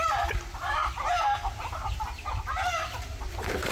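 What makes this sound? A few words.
chicken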